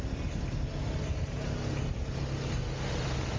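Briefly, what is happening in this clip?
Motorcycle engine running under way, its pitch rising and falling with the throttle, over heavy wind noise on the microphone.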